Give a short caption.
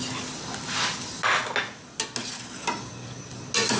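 A metal ladle stirs chicken pieces in a large metal pot of boiling tom yum broth. It clinks and knocks against the pot at irregular intervals, with scraping between the strikes.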